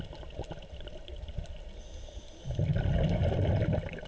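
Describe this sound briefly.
Sea water sloshing around an underwater camera held just below the surface.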